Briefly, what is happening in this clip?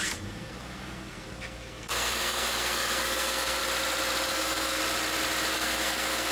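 Freshly swapped Subaru FB20 2.0-litre flat-four engine being started: a few short sounds while the ignition is cycled to prime the fuel system.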